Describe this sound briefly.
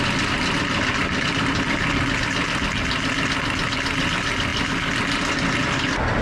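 Bale elevator running steadily, carrying small square hay bales up into a barn's hay mow, a continuous mechanical clatter.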